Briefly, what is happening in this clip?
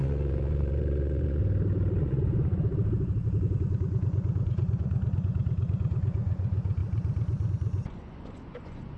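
Motorcycle engine running steadily under way.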